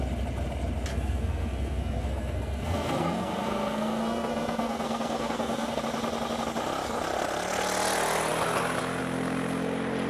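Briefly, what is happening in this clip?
Twin-turbo 2005 Pontiac GTO V8 idling with a low rumble and a brief rev while staging.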